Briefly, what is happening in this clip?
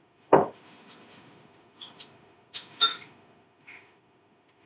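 A spoon clinking and scraping in a bowl as mayonnaise and water are stirred together.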